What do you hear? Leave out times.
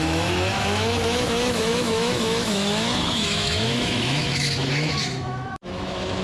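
Chevrolet Chevette drag car doing a burnout: the engine is revved hard, its pitch rising, falling and wavering, while the rear tyres squeal as they spin.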